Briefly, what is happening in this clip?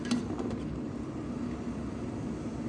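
Water boiling steadily in a stainless steel pot, with a few sharp metal clinks of a utensil against the pot as green bell peppers are lifted out.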